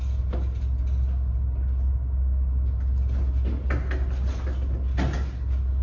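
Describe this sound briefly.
Metal shopping trolley loaded with cases of bottled water rolling over a tiled floor and through a doorway, rattling, with several sharp knocks and clatters. A steady low hum runs underneath.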